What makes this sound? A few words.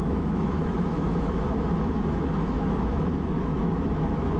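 wind noise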